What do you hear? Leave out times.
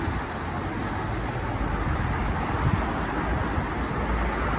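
Lorries driving past on a busy road.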